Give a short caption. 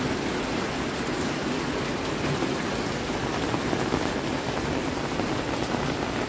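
Steady rain falling on a wet paved alley.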